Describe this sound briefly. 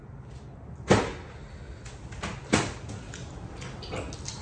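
Boiled crawfish being peeled and eaten up close: scattered sharp cracks and clicks of shells broken apart by hand, with wet chewing and finger-licking sounds between them.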